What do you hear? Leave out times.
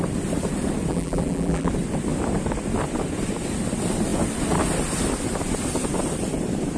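Strong wind buffeting the microphone over the steady rush of rough sea and surf washing against shoreline rocks.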